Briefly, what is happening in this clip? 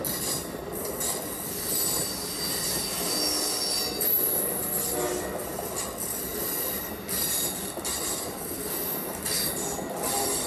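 Amtrak Acela Express trainset running past on steel rails: a loud rush of wheel and air noise with rapid clicks from the wheels on the track.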